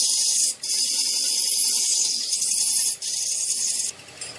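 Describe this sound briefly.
Woodturning on a lathe: a tool or abrasive scraping the spinning wood with a hissing rasp. It comes in short stretches with frequent brief stops.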